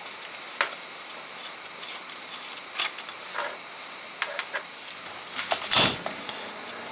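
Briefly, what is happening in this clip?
Scattered metallic clicks, clinks and knocks from a socket ratchet and the fill and drain plugs being worked loose on a rear differential housing, to drain the old differential fluid.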